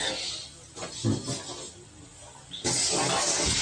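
Hands handling a stainless steel stockpot in its cardboard box: a short knock about a second in, then a steady rustling scrape of cardboard and paper packaging from near three seconds as the pot is taken hold of.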